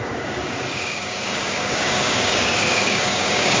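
A handheld disc grinder running against a glass sculpture, giving a steady whirring hiss with a faint whine that grows a little louder. It is grinding the glass surface smooth, wearing away the earlier grind lines on the way to a shine.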